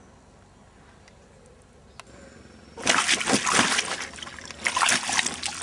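Water splashing and sloshing as a large mirror carp moves in a water-filled retainer sling. It starts about two and a half seconds in, in a few loud bursts.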